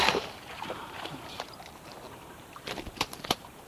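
Bowfishing compound bow shot: a sharp burst as the string is released and the line-tethered arrow flies. It is followed by a quiet stretch and a quick run of sharp clicks about three seconds in.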